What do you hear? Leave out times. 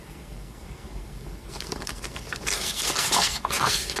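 Paper pages of a bound workbook being flipped by hand.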